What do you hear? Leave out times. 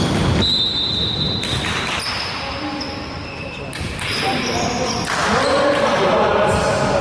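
Basketball bouncing on a hardwood gym floor during play, with voices calling out, echoing in a large hall.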